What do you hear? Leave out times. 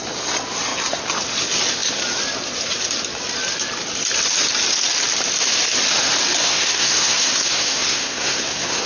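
Dry leaves and twigs rustling and crackling in scattered clicks.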